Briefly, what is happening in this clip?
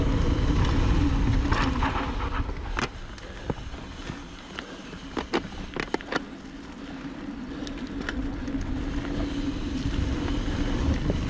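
Wind rush and tyre rumble from a mountain bike descending a dirt trail, heard through a chest-mounted action camera, with a steady low hum.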